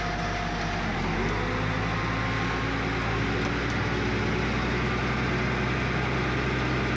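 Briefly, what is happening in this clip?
New Holland T6050 tractor's diesel engine running steadily under load, heard from inside the cab while pulling a dung spreader.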